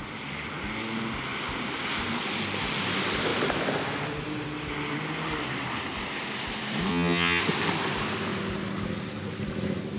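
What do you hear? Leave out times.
Jeep Wrangler off-roader engines revving up and down as they drive through shallow water, over a steady rush of water and splashing from the tyres.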